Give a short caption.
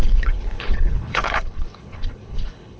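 Water splashing and trickling at the river's edge while a small bream is unhooked in the water.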